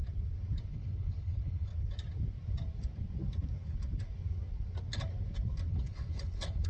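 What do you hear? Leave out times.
Irregular light metal clicks and ticks of barbed wire being worked by hand, threaded back through a loop, over a steady low rumble.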